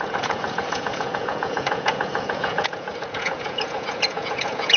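Kubota RD85 single-cylinder diesel engine of a hand tractor idling with a steady, rapid knocking beat. Several sharp clicks come in over the last two seconds, the loudest near the end.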